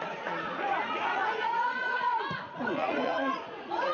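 Several voices shouting and calling out over one another at a football match, with no single speaker standing out.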